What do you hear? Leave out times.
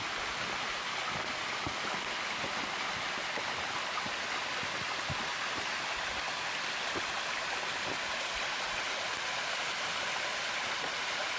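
A low-flow waterfall spilling and splashing down rock: a steady, even hiss of falling water, with faint splashes and drips ticking now and then.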